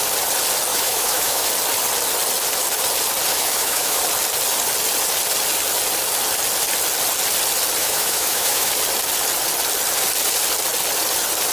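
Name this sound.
rain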